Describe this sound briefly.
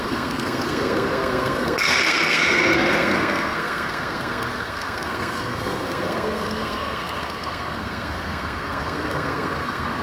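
H0-scale model freight train, container wagons behind a GFR LE3400 kW electric locomotive model, rolling along the layout track with a steady running rattle.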